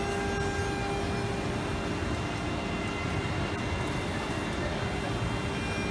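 CNC router with automatic tool change running its spindle and routing grooves into a wooden door panel: a loud, steady machining noise with a constant tone held through it.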